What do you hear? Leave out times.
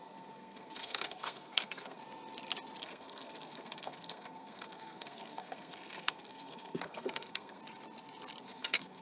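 Scissors snipping through a sheet of paper around a traced outline.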